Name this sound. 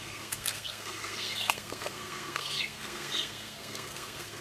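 puppy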